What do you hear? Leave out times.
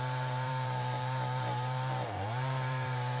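Chinese-made two-stroke chainsaw running at high revs while cutting old mahogany wood, its engine note dipping briefly several times.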